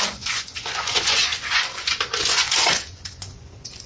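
Plastic packaging crinkling and rustling in irregular handling strokes, loudest about three seconds in, then a few faint ticks.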